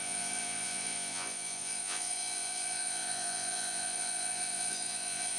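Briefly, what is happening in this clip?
Three-phase washing-machine motor from a 1990s Simpson washer running slowly on a variable frequency drive, giving a steady whine made of several high tones at once.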